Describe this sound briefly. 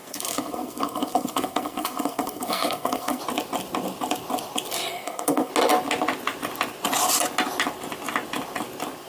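Small screws being driven by hand with a screwdriver into a black plastic handheld case: long runs of fine, scratchy clicking as the screws turn, with several sharper clicks and knocks as the case and tools are handled.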